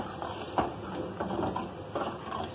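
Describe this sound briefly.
Steel ladle stirring milky payasam in a steel pot, scraping and lightly clinking against the pot's sides and bottom at irregular moments.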